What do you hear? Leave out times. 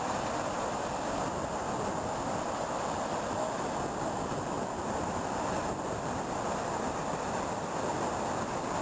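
Rough sea: heavy surf breaking and churning white over rocks, a loud continuous rumbling wash with no distinct separate wave crashes.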